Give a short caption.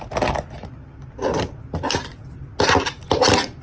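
Clear plastic pencil pouch crinkling and rustling as pens are pushed into it, with irregular clicks and taps of plastic pens knocking together.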